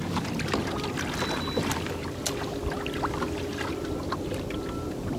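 Steady low hum aboard a small fishing boat, with scattered light clicks and taps and one sharper tap about two seconds in. Short high beeps repeat a little under a second apart in the second half.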